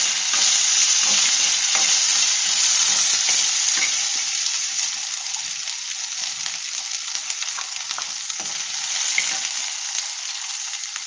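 Sliced onions sizzling in hot oil with the tempering of mustard seeds, green chillies and curry leaves in a kadai, stirred with a steel spoon that scrapes and clicks against the pan. The sizzle slowly grows softer.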